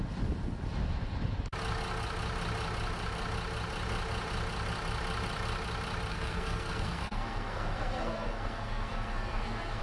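FS ALn 663 railcar's underfloor diesel engines idling steadily while the railcar stands at the platform, with abrupt changes in tone at about one and a half and six and a half seconds in, and the sound cutting off suddenly at the very end.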